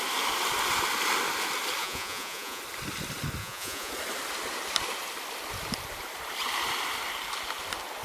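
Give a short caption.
Small waves washing onto a sandy shore.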